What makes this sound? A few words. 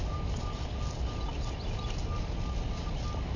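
beep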